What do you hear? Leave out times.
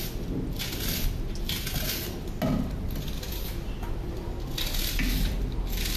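Small knife slicing through a raw red onion held in the hand, the slices dropping into a stainless steel pot of oil.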